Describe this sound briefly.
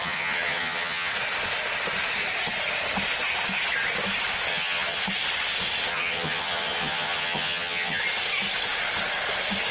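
Aerosol chain lube spraying onto a motorcycle drive chain in a steady hiss, with faint irregular ticks underneath.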